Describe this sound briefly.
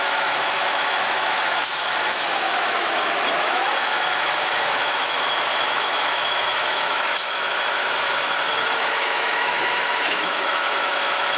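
Automatic multi-spindle metal-cutting machines running under power, with a steady whine and hum.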